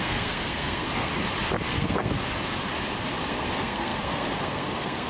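Storm surf breaking and washing up a beach, mixed with strong wind blowing across the microphone. A couple of louder wind buffets hit the mic about one and a half seconds in.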